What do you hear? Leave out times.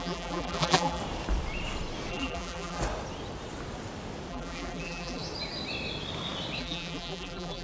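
Songbirds singing in woodland: warbling, chirping phrases that come and go in several spells.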